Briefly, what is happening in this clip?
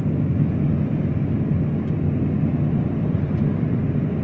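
Steady drone of a truck travelling at motorway speed on a wet road.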